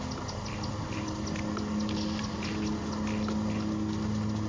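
Deer feeding close by: scattered small clicks and crunches of grazing and steps in dry grass, over a steady low hum.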